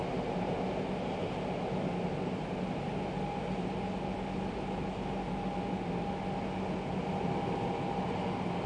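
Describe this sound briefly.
Tokyo Metro 02 series VVVF subway train running, heard from inside the car: a steady rumble with a high whine held throughout.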